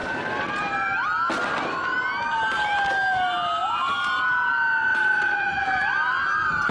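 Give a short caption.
Several police sirens wailing at once, their rising and falling tones overlapping.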